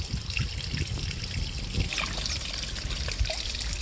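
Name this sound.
water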